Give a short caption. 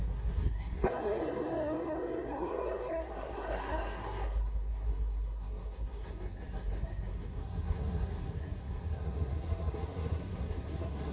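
A CSX freight train's diesel locomotive sounds its air horn.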